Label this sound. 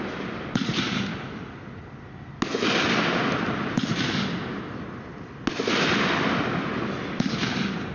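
firework cake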